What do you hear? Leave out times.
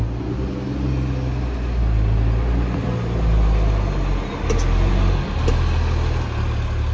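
Diesel transit bus pulling away and driving past close by.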